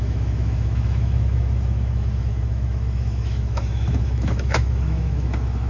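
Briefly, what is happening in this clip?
Twin-turbo 3.5 EcoBoost V6 of a Lincoln Navigator idling with a steady low hum, heard through an open door.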